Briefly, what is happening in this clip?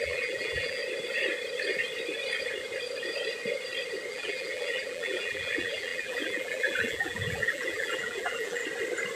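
Small mountain-stream cascade.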